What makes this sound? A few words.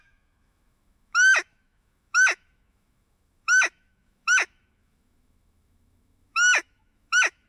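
deer call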